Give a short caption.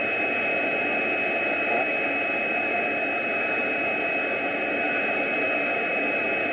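Steady hiss like static, with a constant high-pitched tone running through it. No separate taps or machine strokes stand out.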